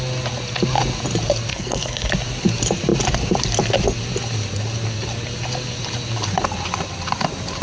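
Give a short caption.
Dog gnawing a corn cob, crunching and tearing off kernels with irregular wet crunches and clicks of its teeth. A steady low hum runs underneath.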